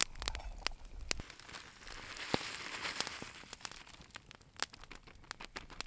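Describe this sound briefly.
Campfire crackling and popping, with water at a rolling boil in a titanium pot set on the fire.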